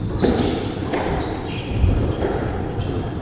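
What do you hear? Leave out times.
Squash rally.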